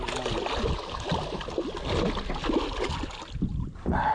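Hooked redfish thrashing and splashing at the water's surface beside the boat, a run of irregular splashes that eases off near the end.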